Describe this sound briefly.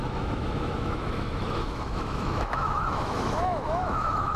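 Motorcycle riding at highway speed: steady wind rush over the microphone with the engine running underneath.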